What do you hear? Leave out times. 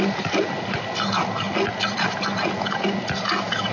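Close-up crunching of freezer frost being chewed.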